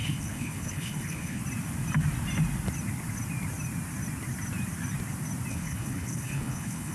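Outdoor bush ambience: a steady low rumble with faint bird chirps repeating through it, and two soft knocks about two seconds in.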